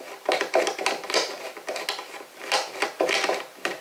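Irregular light metal clicks and taps, about ten in all, as a bolt and washer are fitted by hand into the bolt hole of a pool table leg.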